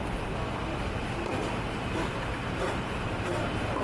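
A few sharp knocks of a tennis ball being hit and bouncing on a clay court, the loudest about one and a half seconds in, over a steady low rumble.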